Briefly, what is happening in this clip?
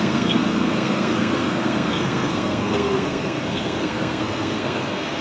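John Deere tractor's diesel engine running as its front loader scoops and lifts cotton, the note rising and falling with the throttle.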